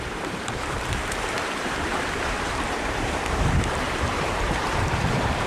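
Wind blowing over the microphone: a steady rushing hiss with low buffeting gusts that get stronger from about three and a half seconds in.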